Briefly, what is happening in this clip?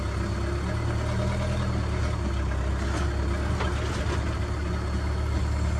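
JCB backhoe loader's diesel engine running.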